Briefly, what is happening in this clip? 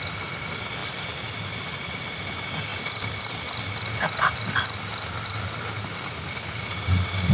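Crickets chirping in short trilled chirps.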